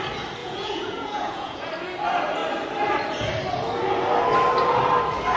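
Gym sound of a basketball game: a basketball dribbling on a hardwood court under scattered shouts from players and spectators, echoing in a large hall. Near the end the crowd noise jumps up into cheering as a shot goes up.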